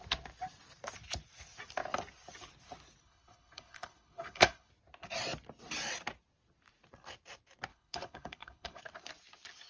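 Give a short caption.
Card stock and a plastic paper trimmer being handled on a wooden desk: irregular knocks and taps with rubbing and sliding of paper.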